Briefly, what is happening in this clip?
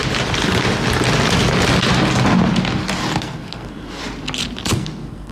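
Crinkling and rustling of plastic packaging being handled.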